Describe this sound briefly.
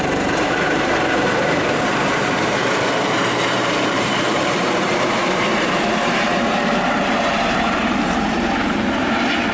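Rescue helicopter hovering.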